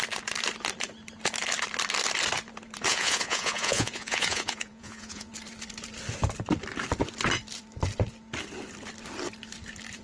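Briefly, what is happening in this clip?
Plastic packaging crinkling and rustling as parts are handled and lifted out of a foam-lined cardboard box, with scattered light clicks and knocks.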